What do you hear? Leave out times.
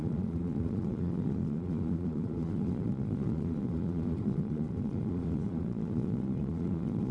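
Steady low cabin noise inside a Boeing 737-800 climbing out after takeoff: its CFM56-7B turbofans running and air rushing past the fuselage, even throughout with no changes.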